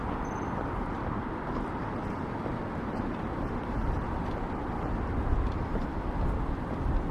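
Steady street ambience of road traffic, an even rumble of passing vehicles.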